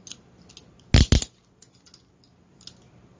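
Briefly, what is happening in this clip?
CTS-Thompson 1010C chain-link handcuffs worked by hand, the steel bow ratcheting through the cheek plates.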